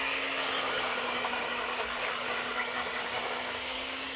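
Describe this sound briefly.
Electric countertop blender running, chopping scallion, hot peppers, onion and garlic into a thick green seasoning.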